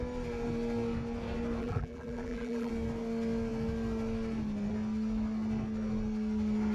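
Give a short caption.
Inline-four sport bike engine running at track speed with wind noise.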